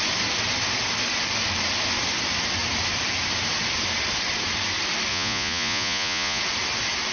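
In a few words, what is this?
model train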